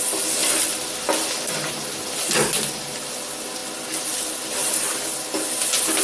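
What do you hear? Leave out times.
Pork belly pieces and vegetables sizzling in a pot while a wooden spoon stirs them, with occasional scrapes and knocks of the spoon against the pot.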